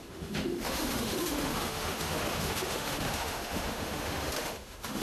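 Pomeranian pouter pigeons cooing softly, faint low coos over a steady background hiss.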